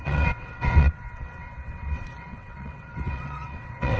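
Metra commuter train heard at a distance: a steady set of tones under a low rumble, with two short louder rushes about half a second and a second in, and the sound swelling near the end.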